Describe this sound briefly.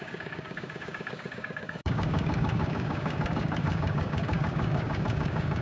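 Single-cylinder diesel engines of two-wheel walking tractors running with a diesel clatter, working through wet paddy mud.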